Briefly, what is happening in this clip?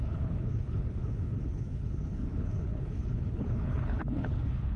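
Wind rushing over the microphone of a pole-held action camera during paraglider flight: a steady, loud low rumble.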